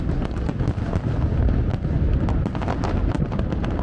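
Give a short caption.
Aerial fireworks going off in quick succession: many sharp cracks and pops over a continuous low rumble of bursts.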